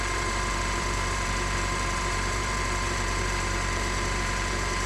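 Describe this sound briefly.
A 1999 Toyota Camry's 2.2-litre four-cylinder engine idling steadily, heard from underneath close to the front of the engine: an even mechanical whirr with a steady high whine over it.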